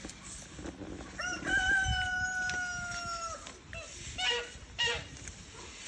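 A rooster crowing once, a long call held on one note for about two seconds. A few short calls from other farm fowl follow near the end.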